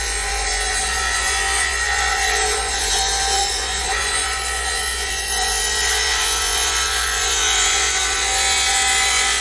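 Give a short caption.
Porter-Cable bench grinder's wheel grinding a steel lawn mower blade.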